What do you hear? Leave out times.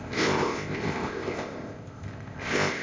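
A man blowing hard into a paper bag.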